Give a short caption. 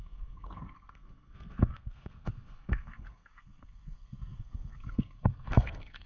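Muffled underwater sound through a diving camera's housing: scattered knocks and thumps over a low rumble.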